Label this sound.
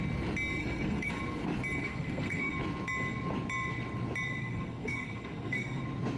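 locomotive bell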